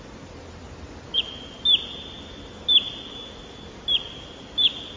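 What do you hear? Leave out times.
Domestic chick peeping.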